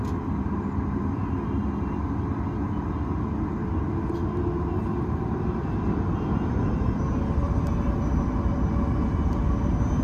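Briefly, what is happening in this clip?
Boeing 737 MAX 9's CFM LEAP-1B turbofan, heard from inside the cabin, spooling up to takeoff thrust.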